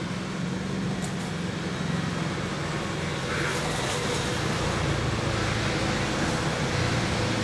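Xiaomi Roborock S7 robot vacuum cleaning the floor, its suction motor giving a steady hum, with a few faint clicks.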